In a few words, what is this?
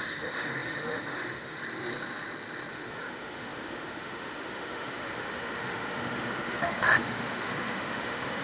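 food processor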